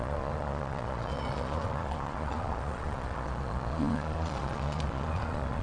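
Outdoor background noise: a steady low rumble with a few faint, short high chirps about one and a half seconds in.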